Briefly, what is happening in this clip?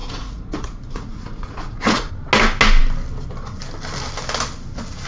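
Handling of an Upper Deck The Cup hockey card box and its metal tin: scattered clicks, taps and knocks of cardboard and tin being handled and set down on a glass counter.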